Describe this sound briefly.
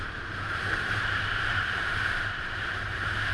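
Wind rushing over a GoPro's microphone and skis running on packed snow during a fast ski descent.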